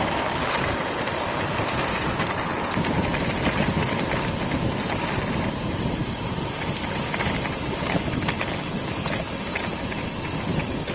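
Wind rushing over the microphone and gravel bike tyres rumbling on rough tarmac during a fast descent down a narrow lane, with scattered small clicks and rattles from the bike over the bumps.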